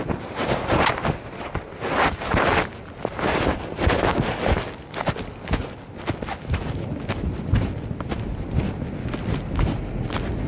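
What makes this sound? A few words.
footsteps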